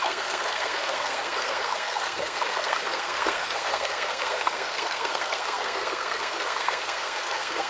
Zhonggua River, 埔里鎮成功里 - the stream
Cicadas cries, In the stream
Zoom H2n MS+XY
Nantou County, Taiwan, 15 September 2016